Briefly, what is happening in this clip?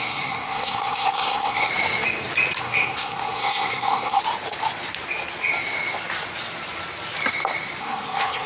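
A large knife blade scraping along the skin of a big redfish on a wooden cutting board, in repeated rasping strokes with small clicks.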